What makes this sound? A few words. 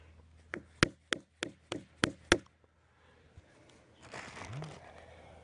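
tapping tool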